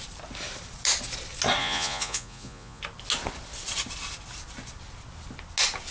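An Allen key working a bracket bolt loose in front of a motorcycle's oil filter, giving sharp metal clicks. Two loud clicks come about half a second in and again near the end, with fainter ticks and taps between them.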